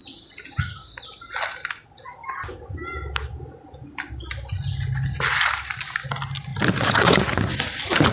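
Footsteps crunching through dry bamboo leaves and twigs on the forest floor: scattered crackles and snaps at first, coming thicker and louder over the last few seconds.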